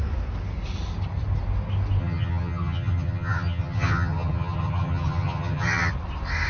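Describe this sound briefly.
A bird calling repeatedly.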